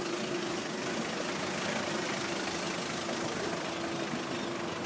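Small box truck's engine idling steadily, a constant hum with one steady pitch over a hiss.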